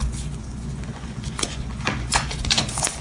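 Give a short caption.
Homemade glue slime being kneaded and squeezed by hand, giving off irregular small sticky pops and clicks.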